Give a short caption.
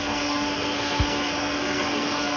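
Steady electrical hum.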